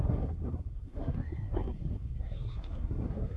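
Wind rumbling on the microphone in open air on a mountain summit, with faint voices of other people around. Two brief high-pitched calls about one and a half and two and a half seconds in.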